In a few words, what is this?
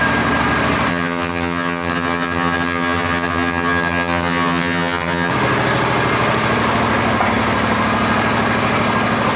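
motorcycle engine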